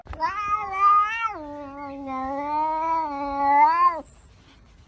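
A domestic cat giving one long, wavering yowl lasting about four seconds, its pitch dropping a step a little over a second in.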